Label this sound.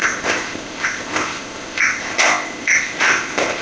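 clicking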